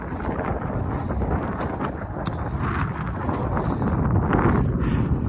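Wind buffeting the microphone: a steady, low rumbling rush that grows a little louder partway through.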